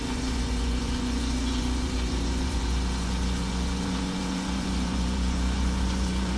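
Okuma LU-15M CNC lathe turning a part: the spindle turns and the turret tool cuts while coolant sprays, giving a loud, steady machine hum with a few held tones.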